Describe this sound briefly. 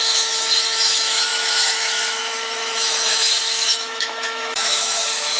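An electric power tool working pine: its motor runs at a steady pitch while the wood gives off a rough, hissing noise that breaks off briefly several times.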